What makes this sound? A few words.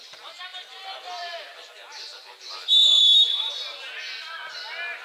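whistle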